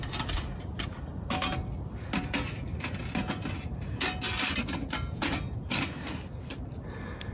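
Irregular metal clicks and light clinks as the panels of a small folding metal camp stove are slotted together, a few of them ringing briefly.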